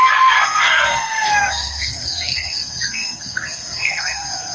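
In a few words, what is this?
rooster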